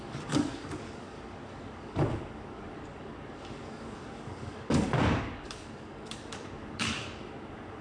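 A plywood pull-down first-aid cabinet swinging down on its wooden parallel arms and being pushed back up to the wall, giving a few separate wooden knocks and clunks. The loudest is a quick cluster of clunks a little past four and a half seconds in.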